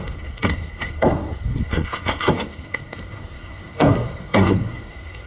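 Hammer blows on a concrete-block wall being partly demolished: irregular sharp knocks, the two loudest about four seconds in.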